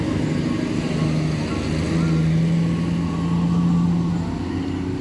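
Intercity coach passing close by and pulling away, its diesel engine running with a steady hum over road noise.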